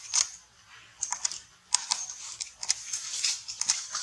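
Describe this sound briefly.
Baby monkey chewing and nibbling a green leaf: a steady, irregular run of small clicks and crunches.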